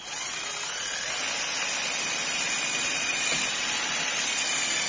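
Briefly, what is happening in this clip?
Cordless drill with a step drill bit boring a hole through an emergency light's plastic housing.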